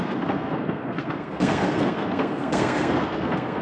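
Aerial fireworks shells bursting one after another: a dense, continuous rumble and crackle broken by sharp bangs near the start, about one and a half seconds in, and again around two and a half seconds.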